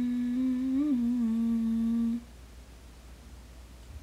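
A young woman humming one long held note that wavers and dips slightly in pitch about a second in, then stops about two and a half seconds in.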